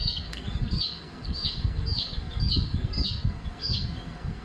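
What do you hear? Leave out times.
Young chicks peeping.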